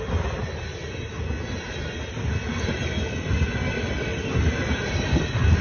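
Empty ethanol tank cars of a freight train rolling past close by: a low, uneven rumble of wheels on rail that grows louder near the end.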